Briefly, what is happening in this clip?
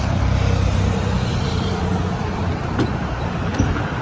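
Road traffic.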